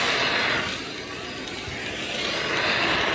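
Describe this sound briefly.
Handheld gas torch flame hissing steadily as it heats a copper pipe joint for soldering, dipping briefly a few times.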